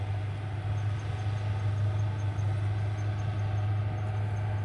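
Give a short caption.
Rice combine harvester's diesel engine running steadily while it works the paddy, a continuous low drone.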